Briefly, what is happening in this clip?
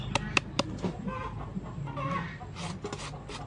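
A knife chopping quick repeated strokes into a hand-held unripe mango.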